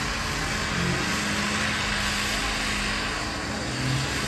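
Lifted mud truck's engine running hard at steady high revs, loud and unbroken, with its tires spinning on the pad.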